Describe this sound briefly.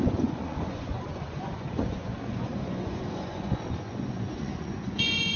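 Engines of a large group of motorcycles and scooters running together.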